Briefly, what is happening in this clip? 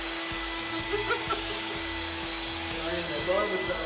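Electric air mattress pump running steadily as a makeshift blow dryer: a constant motor whine over a rush of air.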